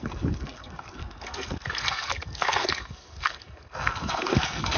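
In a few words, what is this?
water splashing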